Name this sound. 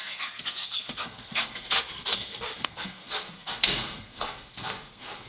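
dog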